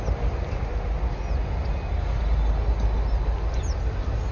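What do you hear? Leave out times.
Open-field ambience: a steady low rumble of wind on the microphone, with faint, short, high bird chirps a few times.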